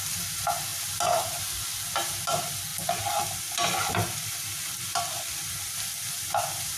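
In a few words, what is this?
frying pan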